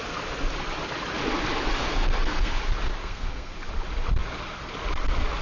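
Choppy sea water rushing and splashing past a moving sailing yacht, swelling a little about one and a half seconds in, with strong wind buffeting the microphone.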